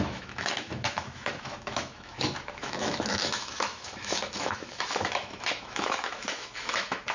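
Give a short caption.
Clear plastic blister packaging of a toy doll crackling and crinkling with many sharp clicks as it is handled and opened.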